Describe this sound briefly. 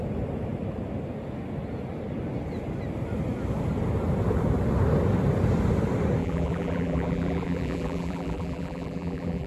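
Atlantic Ocean surf breaking and washing up a flat sandy beach.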